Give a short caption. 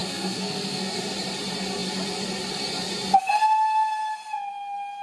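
Steam locomotive.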